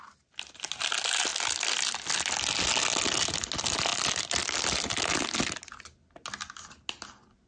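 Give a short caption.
A thin plastic foil toy packet crinkling and being torn open by hand.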